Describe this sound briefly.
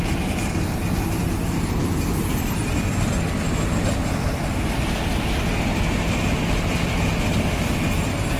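Balkar tractor-driven combine harvester running at close range with its unloading auger pouring grain into a trailer: a loud, steady machine rumble that holds constant throughout.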